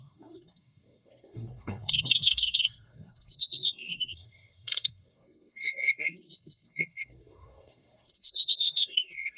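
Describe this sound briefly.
Brown-chested jungle flycatcher singing: repeated short phrases of quick, varied high notes, several running downward in pitch.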